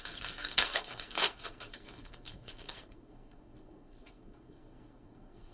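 Foil trading-card pack wrapper being crinkled and torn open, a loud crackly rustle for about three seconds with the sharpest crackles near the middle, then a much quieter rustle of the cards being handled.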